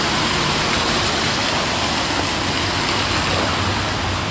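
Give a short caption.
Steady rushing of storm water running and splashing along a flooded curb, mixed with wet-street traffic.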